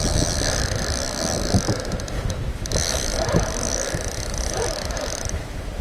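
Spinning fishing reel being cranked, a steady light whir that pauses briefly about two and a half seconds in and again near the end.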